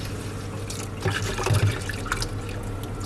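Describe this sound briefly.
Kitchen tap running into a plastic bowl of raw chicken pieces in a stainless steel sink, with hands rubbing and sloshing the pieces in the water.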